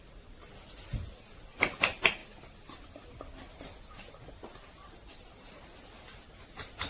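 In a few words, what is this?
parrot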